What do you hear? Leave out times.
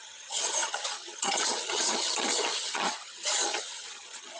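Metal spatula scraping and stirring a thick, dry fish mixture in a metal pan.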